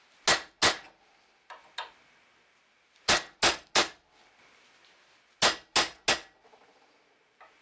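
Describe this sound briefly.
Hammer striking a steel punch to drive a knurled pin out of a cast steel car door hinge held in a vise. Sharp metallic blows come in quick groups of three to six.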